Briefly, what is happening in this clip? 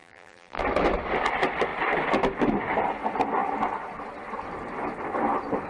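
Thunder from a close lightning strike.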